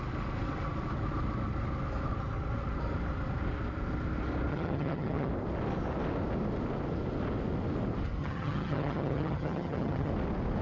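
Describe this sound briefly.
A motorcycle being ridden at a steady speed: its engine runs evenly under heavy wind and road noise, and a faint whine rises slowly in pitch over the first two-thirds.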